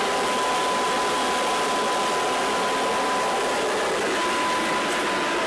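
1-horsepower centrifugal blower running at full speed: a steady rush of air with a constant high whine.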